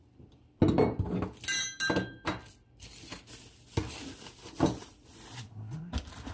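Plastic bag and bubble wrap crinkling as a bagged chrome chain tensioner is unwrapped, with metal pieces clinking and ringing briefly about one to two seconds in.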